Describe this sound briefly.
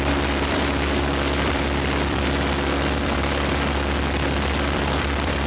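Piper PA-17 Vagabond's piston engine and propeller running steadily in cruise, a constant low drone with a steady hum, heard from inside the small cabin.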